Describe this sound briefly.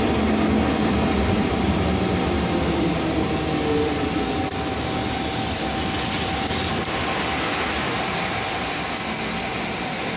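Cabin noise inside an MTR M-Train electric multiple unit as it slows into a station: running rumble with a faint steady whine, fading as the speed drops.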